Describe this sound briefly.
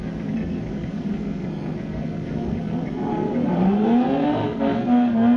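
Toyota Celica ZZT230's 1ZZ-FE 2.0 inline-four engine, heard from inside the cabin.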